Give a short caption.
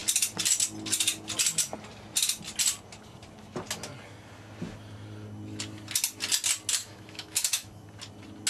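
Ratchet strap being cranked tight around a sailboat's old diesel engine: quick runs of sharp ratchet clicks with pauses between, over a steady low hum.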